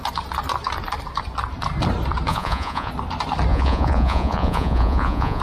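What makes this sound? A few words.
horse hooves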